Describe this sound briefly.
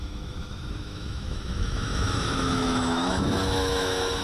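Twin electric motors and propellers of a Durafly SkyMule RC plane buzzing on a low pass.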